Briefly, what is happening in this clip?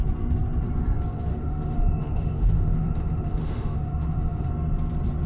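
Inside an electric bus running along an elevated guideway.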